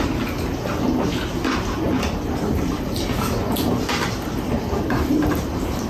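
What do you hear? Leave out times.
A person eating with his hands: wet chewing and lip smacks, irregular and close up.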